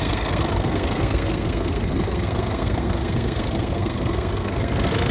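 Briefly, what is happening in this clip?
Class 37 diesel-electric locomotive's English Electric V12 engine working hard under power, with a deep steady rumble.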